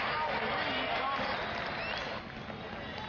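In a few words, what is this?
crowd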